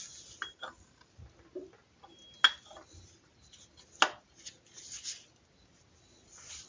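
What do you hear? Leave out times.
Metal tools clinking: an aluminium cup-type oil filter wrench and a socket handle knocking and ringing as they are fitted onto a car's oil filter to loosen it.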